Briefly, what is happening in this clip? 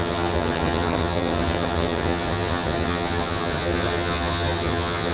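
Flowing stream water rushing steadily.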